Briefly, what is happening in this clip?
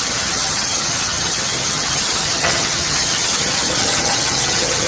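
WashBot Transformer 3XM in-bay automatic car wash gantry spraying water and foam onto a car, a steady hiss of spray hitting the bodywork and floor.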